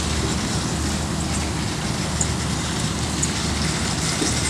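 Pump running steadily with water rushing through a hose, as a geothermal ground loop is flushed to purge the air out of it. A constant low hum under an even hiss.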